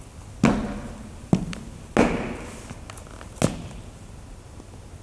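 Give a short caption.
Hard-soled dress shoes striking a stage floor as a cadet marches forward: five sharp heel strikes, each with a short echo.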